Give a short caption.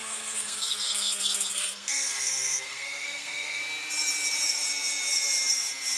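Small electric power tool abrading rusty sheet metal, running with a steady whine and a gritty high hiss, its pitch dipping slightly under load.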